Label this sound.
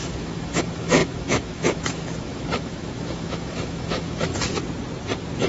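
pencil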